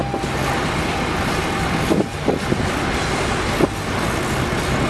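Steady drone of a fishing boat's engine, mixed with rushing wind and water noise, with a few faint knocks in the middle.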